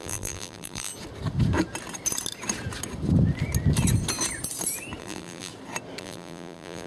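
Cut steel bicycle spokes clinking and jingling against each other and the metal hub motor as they are worked out of its flange by hand: irregular small metallic clicks, thinning out near the end.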